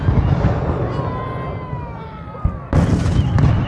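Aerial fireworks shells bursting: one sharp bang about three seconds in, followed by a smaller crack, over a low crowd murmur. A faint wavering whistle glides down a little before the bang.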